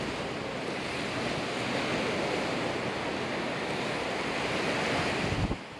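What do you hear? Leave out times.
Wind-driven lake waves washing onto a sandy shore, with wind over the microphone.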